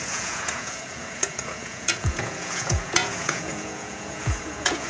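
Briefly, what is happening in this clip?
Chicken frying and sizzling in ghee in a metal pot with tomatoes and green chillies just added.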